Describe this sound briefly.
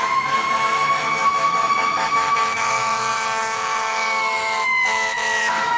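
Emergency vehicle sirens.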